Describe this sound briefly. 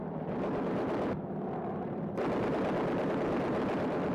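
Battle sound of an air attack.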